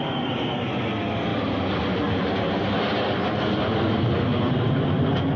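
Jet aircraft in a formation flypast, a large jet with four fighter jets, passing overhead: a steady wash of jet noise that grows slightly louder toward the end.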